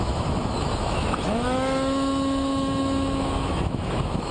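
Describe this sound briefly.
Airflow rushing over the camera on a Skysurfer RC plane in flight.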